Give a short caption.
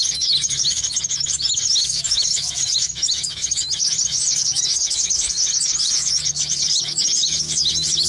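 Sunbird lure call: a dense, unbroken chorus of rapid, high-pitched chirps and twitters from several sunbirds calling over one another.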